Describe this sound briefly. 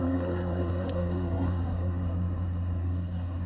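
Bass boat motor humming steadily.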